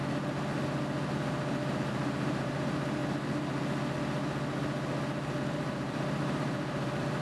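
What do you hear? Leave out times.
2008 Cummins 250 kW standby diesel generator set running steadily under full rated load on a load bank, its engine held at a constant governed speed.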